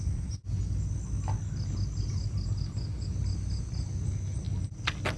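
Insects chirping in a steady high-pitched pulsing trill over a low background rumble, with two sharp clicks about four and a half seconds in.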